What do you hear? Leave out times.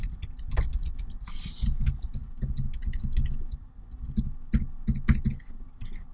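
Typing on a laptop keyboard.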